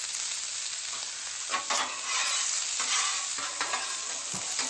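Frozen peas and carrots sizzling in oil on a hot flat-top griddle, with a spatula and a bench scraper scraping across the griddle top as the vegetables are pushed into a pile. Several sharp scrapes stand out from the steady sizzle, the loudest about two seconds in and again near the end.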